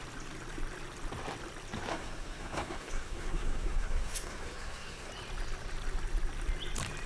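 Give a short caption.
Shallow creek water trickling over stones in a wooded ravine, with faint chirps and a few sharp snaps or clicks scattered through it.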